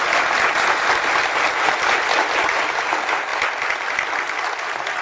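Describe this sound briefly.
Sustained applause from a crowd, many hands clapping at once.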